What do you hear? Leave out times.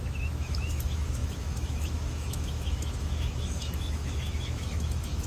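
Garden ambience: a water fountain running in the wind, a steady low rumble underneath, with birds chirping on and off throughout in short falling chirps.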